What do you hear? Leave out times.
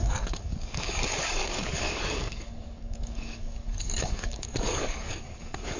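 Ice skate blades gliding and scraping on thin, clear lake ice.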